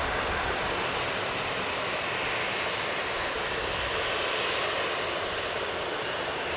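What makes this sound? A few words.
jet engine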